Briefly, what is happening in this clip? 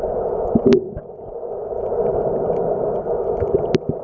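Steady, muffled underwater noise picked up by a camera held just below the surface.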